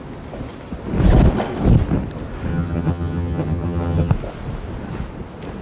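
Low rumble and thuds on a clip-on microphone, like handling noise or breath on the mic. The two strongest come about a second and two seconds in, with smaller ones later.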